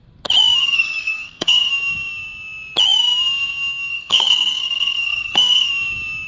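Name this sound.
firework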